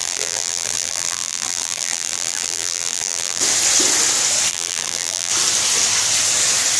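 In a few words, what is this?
running water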